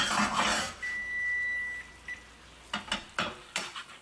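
Opens with a short loud burst of noise. About a second in, a cooking timer sounds one steady high beep lasting about a second, then a short blip: the patties' seven minutes on the first side are up. Then a few sharp clicks and scrapes as a plastic spatula works against the nonstick frying pan under the burger patties to flip them.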